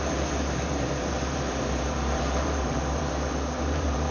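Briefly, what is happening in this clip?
Jet engines of a taxiing Boeing 777 freighter running at low power: a steady rumble with a high whine.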